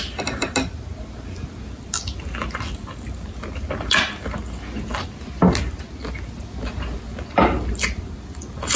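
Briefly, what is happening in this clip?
Eating sounds: soft wet chewing of sauce-coated food, broken by a handful of sharp lip-smacking clicks.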